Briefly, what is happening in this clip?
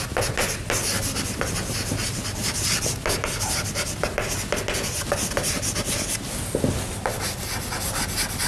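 Chalk tapping and scratching on a blackboard as a line of handwriting is written: a faint, irregular run of short ticks.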